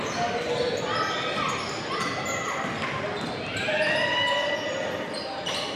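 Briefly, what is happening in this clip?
A basketball bouncing on a hardwood gym floor during play, with players and spectators calling out. The sound echoes in the large hall.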